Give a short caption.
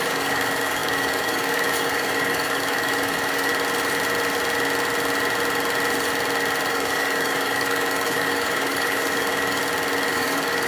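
Steady mechanical whir and hum of a film projector running, with no change in pitch or level.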